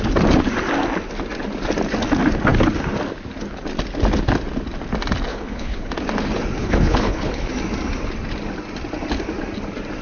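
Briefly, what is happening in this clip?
Mountain bike riding down a dirt singletrack: a steady rush of tyres rolling over packed dirt and dry leaves, with frequent clicks and rattles from the bike over bumps.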